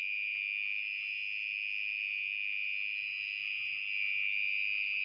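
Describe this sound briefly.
Mole cricket singing from its burrow.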